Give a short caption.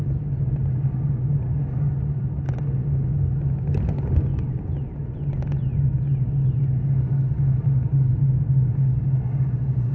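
Car engine and road noise heard from inside the cabin while driving, a steady hum.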